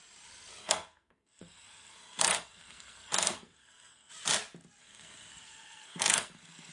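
Makita cordless impact driver driving screws in six short bursts of its hammering rattle, a second or so apart.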